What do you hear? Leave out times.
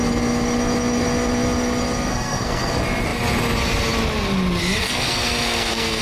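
Small-engined Morgan race car's engine heard from the cockpit at high revs.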